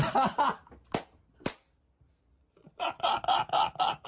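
A man laughing: a short laugh at the start, two sharp clicks, then near the end a quick run of 'ha-ha-ha' pulses, about seven a second.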